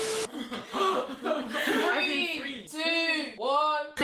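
A short burst of hiss, then a person's wordless, laughing voice in drawn-out sounds that swoop up and down in pitch.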